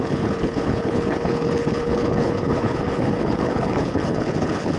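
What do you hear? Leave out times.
Motorcycle engine running steadily at cruising speed, with wind and road noise rushing over an onboard camera's microphone.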